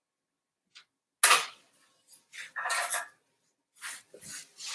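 A kitchen wall-oven door shuts with a loud bang about one and a half seconds in. Shorter scraping and clattering handling noises follow.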